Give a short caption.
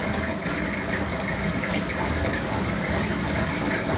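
Scrap shredder running on waste air-conditioner radiators. It starts as a steady machine hum with a thin held tone.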